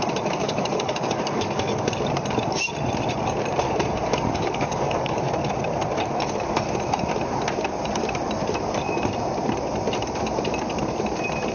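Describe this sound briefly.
Miniature steam locomotive running at speed along its track, with a steady, rapid mechanical clatter.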